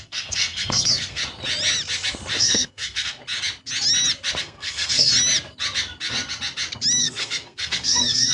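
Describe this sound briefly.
Bird-lure recording mixing the calls of small garden birds, among them olive-backed sunbird, prinia and sooty-headed bulbul: dense, high-pitched chirps repeated rapidly in quick bursts with brief breaks.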